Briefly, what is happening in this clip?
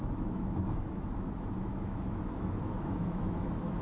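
Car cruising on an expressway: steady engine drone and tyre rumble at an even speed.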